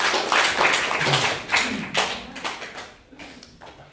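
Applause from a small audience, a dense patter of hand claps that dies away about three seconds in.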